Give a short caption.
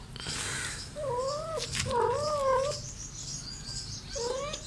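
A cat meowing: about five short calls with a wavering, up-and-down pitch.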